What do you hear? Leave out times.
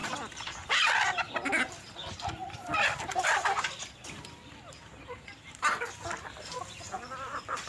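A flock of Aseel chickens clucking and calling.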